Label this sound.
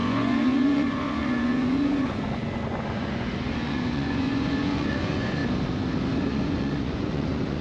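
motorcycle engine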